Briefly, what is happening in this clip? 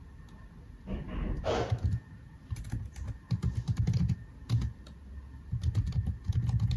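Typing on a laptop keyboard: soft key taps in short runs with pauses between.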